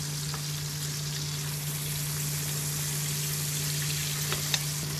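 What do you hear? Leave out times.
Steaks sizzling in butter in a frying pan, with a few light taps against the pan.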